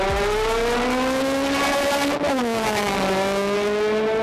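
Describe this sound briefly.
A Honda Civic sedan and a Volkswagen hatchback launching off a drag strip start line at full throttle, their engines revving up hard.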